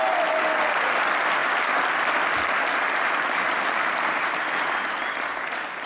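Crowd in a meeting hall applauding, the clapping dying away over the last second or two.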